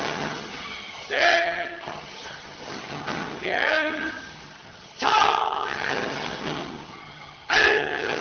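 Karate students shouting a kiai with each drilled jab, five sharp shouts about two seconds apart. Each one starts with a sudden thump and rings briefly in the hall.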